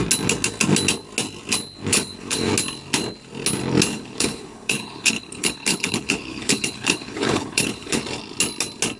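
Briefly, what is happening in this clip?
Two Beyblade spinning tops in a clear plastic stadium.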